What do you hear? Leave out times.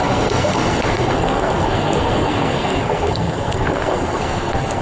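Underwater sound on a coral reef heard through a camera's waterproof housing.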